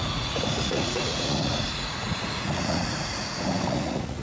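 Steady low rumble of wind on the microphone, with a faint clink about a second in as a steel pot is set onto a burner on a small gas cylinder.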